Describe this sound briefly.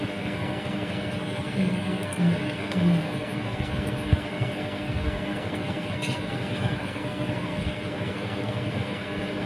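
Steady low mechanical hum, like a running fan, in a small room.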